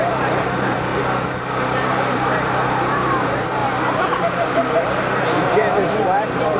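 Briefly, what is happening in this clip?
Several people talking at once in overlapping chatter, with no single voice standing out, over a steady low hum.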